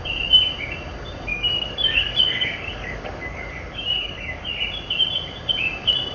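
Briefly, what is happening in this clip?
Small birds chirping and twittering, several short high notes at a time in a continuous chorus, over a faint steady high whine.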